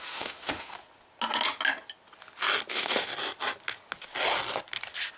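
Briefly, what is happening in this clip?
Crinkling and tearing of a foil soup packet and the paper lid of an instant cup ramen, handled by hands in plastic gloves.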